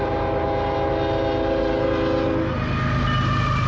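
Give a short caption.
Canadian Pacific ES44AC diesel locomotive's horn sounding the grade-crossing signal as the train approaches.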